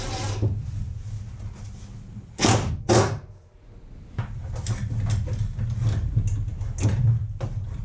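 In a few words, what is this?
drill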